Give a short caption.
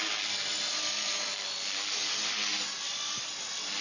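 HK-450 electric RC helicopter in flight: a steady motor and rotor whine that wavers in pitch as it manoeuvres, with a rushing rotor swish swelling several times.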